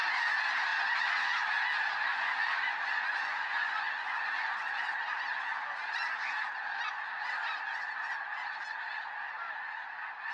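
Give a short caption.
A huge flock of geese in flight honking in a dense, unbroken chorus of thousands of overlapping calls.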